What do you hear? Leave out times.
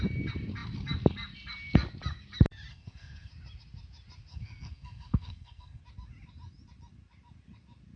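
Wind buffeting the microphone.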